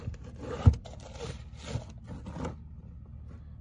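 Crumpled newspaper packing and cardboard rustling and scraping as a glass jar is pulled out of a divided bottle box, with one sharp knock about a second in. The rustling dies down about three seconds in.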